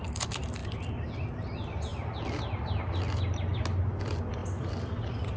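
A chip bitten with a crisp crunch about half a second in, with birds chirping in a run of quick falling notes.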